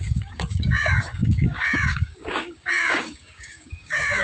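A crow cawing, about four harsh caws roughly a second apart, with a low rumble under the first caws.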